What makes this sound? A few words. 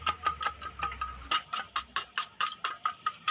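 spoon and bowl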